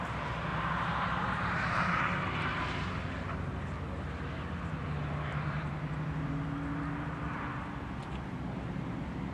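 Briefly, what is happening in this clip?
Cars lapping a road racing circuit, their engine notes rising and falling with throttle and shifts.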